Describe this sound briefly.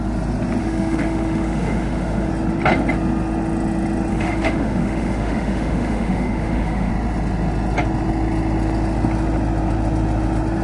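Tata Hitachi hydraulic excavator's diesel engine running steadily under load while it digs and lifts wet mud, with a held hum. A few sharp knocks come through.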